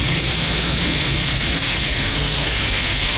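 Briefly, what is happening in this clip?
Esky Belt CPX electric collective-pitch RC helicopter in flight: a steady high-pitched whine from the motor and drive gears over the even rush of the spinning rotor blades.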